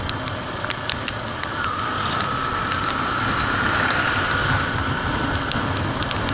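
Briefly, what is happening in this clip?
Motorcycle riding on a wet road: steady engine, wind and tyre noise, with scattered sharp ticks of raindrops.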